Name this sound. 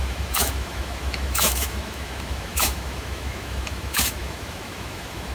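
ferro rod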